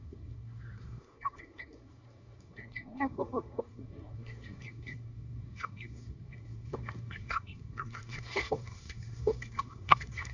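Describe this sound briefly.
Domestic hens clucking softly and pecking cracked corn from an open hand.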